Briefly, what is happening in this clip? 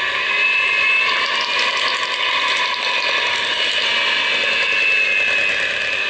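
Electric hand mixer running at a steady whine, its two beaters whisking thick cream cheese in a glass bowl with a rattling, scraping texture.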